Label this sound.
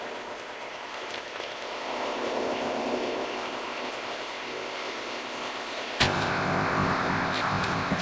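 wind and waves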